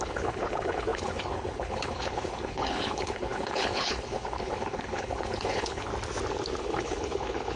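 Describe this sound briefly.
A large pot of Cambodian fish stew (koh trei) boiling hard over a wood fire, a dense steady bubbling.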